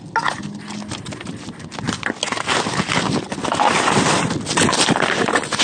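Clutter being cleared by hand: rustling and crinkling with scattered knocks and clatters, busier and louder from about two seconds in.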